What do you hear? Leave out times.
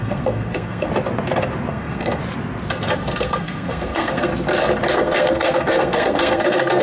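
Hand tools working the bolts of a metal engine cover.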